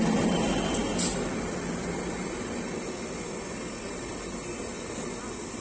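Indian Railways WAP-7 electric locomotive passing close by, followed by its passenger coaches rolling past on the rails. The rumble is loudest as the locomotive goes by, then eases off gradually as the coaches pass, with a single sharp click about a second in.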